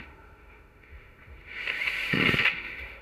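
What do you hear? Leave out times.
Small two-stroke brush cutter engine, a Genos BK2750 27cc, started up and running.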